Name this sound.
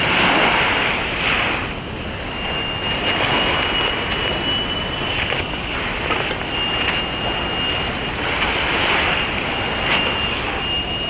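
insects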